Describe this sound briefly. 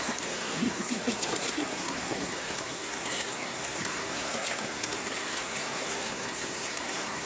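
Steady rush of river water around a small boat.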